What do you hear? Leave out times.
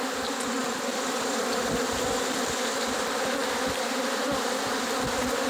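Many honey bees buzzing in the air around an open hive, a steady, fairly loud hum. The colony is stirred up and defensive after the hive was opened and worked.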